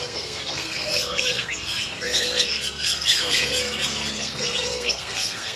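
Many caged songbirds chirping and twittering together in a dense chorus, with a low cooing of doves repeating about every second beneath it.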